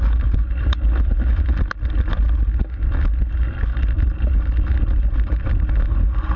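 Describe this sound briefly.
Mountain bike descending a rough dirt singletrack, recorded by a camera on the bike: constant heavy wind buffeting on the microphone, with the frame and mount rattling and knocking over bumps.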